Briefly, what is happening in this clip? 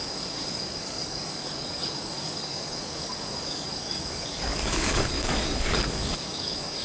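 Dubbed-on prehistoric-jungle ambience: a quiet, steady bed with a thin high insect-like buzz.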